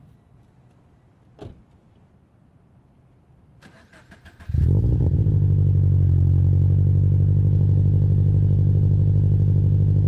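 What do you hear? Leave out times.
Scion FR-S flat-four engine, fitted with a RevWorks unequal-length header and Invidia N1 exhaust, being started.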